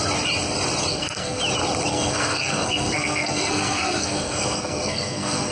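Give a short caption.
Outdoor ambience of many short bird chirps and calls, scattered irregularly, over a faint steady hiss.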